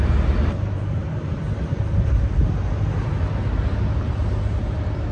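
Steady outdoor street rumble, vehicle-like, with a heavier deep rumble that drops away about half a second in and a lighter, even noise after it.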